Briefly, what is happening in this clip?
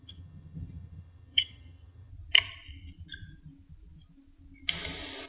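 Knife blade cutting slivers off a bar of translucent soap: faint, scattered crisp clicks and scrapes.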